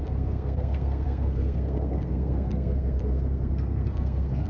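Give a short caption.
Boat engine running steadily, a loud low hum, with a few faint ticks scattered over it.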